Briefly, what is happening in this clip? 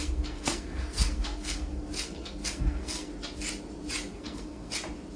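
Hand-stripping (trimming) of an Airedale terrier's wiry coat.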